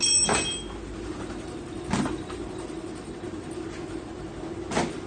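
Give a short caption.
A damaged plastic rear bumper cover on a Toyota Corolla being worked loose and pulled off by hand.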